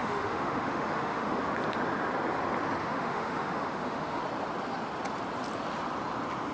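Steady road traffic noise from a city street, an even rush with a few faint clicks.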